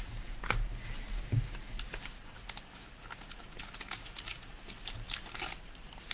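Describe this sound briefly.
Trading cards being handled and slipped into clear plastic card sleeves: scattered light clicks and crinkles of plastic, with irregular soft thumps from hands and cards against the table.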